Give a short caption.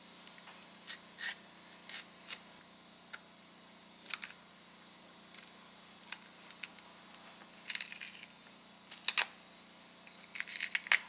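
A steady, high-pitched chorus of crickets and other insects.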